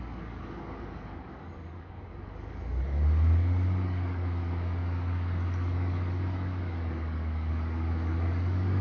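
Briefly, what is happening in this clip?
John Deere 770G motor grader's diesel engine running under load while plowing snow.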